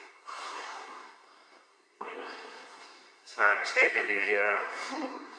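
A man breathing hard, winded from a set of dumbbell presses: two heavy breaths, then a longer, louder voiced exhale ending in "whew" in the second half.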